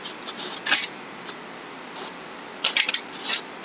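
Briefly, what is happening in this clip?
Irregular rustling and clicking handling noises.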